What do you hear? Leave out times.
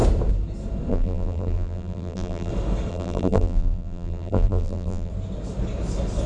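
Alstom Citadis 302 tram running, heard from inside the car: a steady low rumble of wheels on rail with several sharp knocks.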